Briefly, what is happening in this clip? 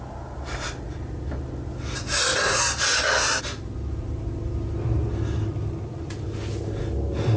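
A young man's heavy, frightened breathing: quick, uneven gasps and pants.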